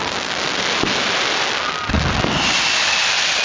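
Aerial fireworks crackling and bursting, with a deep boom about one and a half seconds in. Then comes a loud hiss and a long whistle that falls slightly in pitch.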